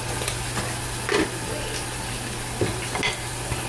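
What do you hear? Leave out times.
Mushroom masala sizzling gently in a small saucepan as a wooden spatula stirs it, with scattered knocks and scrapes of the spatula against the pan.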